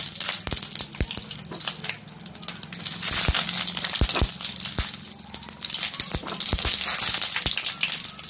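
Dried red chillies sizzling in hot oil in a nonstick pan, with scattered sharp clicks and knocks as a wooden spatula stirs them against the pan.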